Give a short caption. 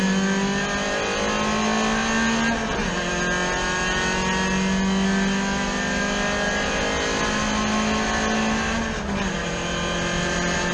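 Race car's engine heard from inside the cockpit at full throttle down a straight, its pitch climbing steadily in each gear and dropping sharply at three upshifts.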